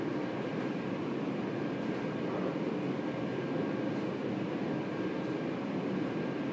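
Taipei Metro train heard from inside the car while running between stations: a steady rumble of wheels on rail with a faint steady whine. A brief louder thump comes near the end.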